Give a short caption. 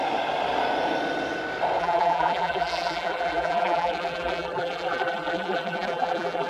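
Radio-controlled scale trucks' sound modules playing diesel truck engine sounds as they crawl in a convoy.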